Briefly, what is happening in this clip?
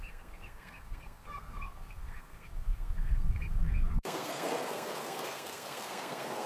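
Birds calling in quick runs of short high notes, with wind gusting on the microphone now and then.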